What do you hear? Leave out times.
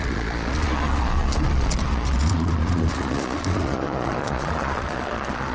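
Low rumble of a vehicle in motion, with small rattles and clicks scattered through it.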